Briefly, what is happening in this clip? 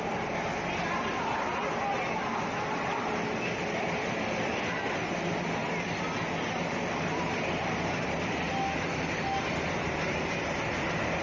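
A diesel locomotive hauling a passenger train rolls past close by at a station platform: a steady engine and wheel-on-rail noise.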